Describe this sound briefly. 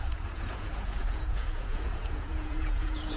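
Outdoor rural ambience: small birds chirping and calling over a low rumble of wind on the microphone.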